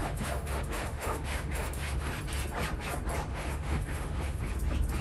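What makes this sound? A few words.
brush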